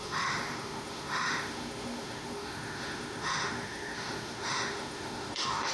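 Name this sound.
bird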